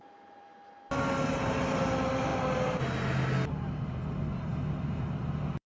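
Multiple rocket launcher trucks' engines running, with steady engine tones over a broad rumble; the sound starts suddenly about half a second in and cuts off abruptly about five and a half seconds in.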